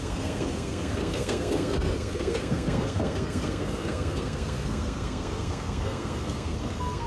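Steady rumble of street traffic, with a thin plastic produce bag crinkling and a few knocks between about one and three seconds in.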